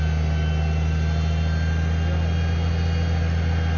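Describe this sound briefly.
Farmall 756 tractor's six-cylinder engine running steadily under load as it drags a rear blade through deep snow.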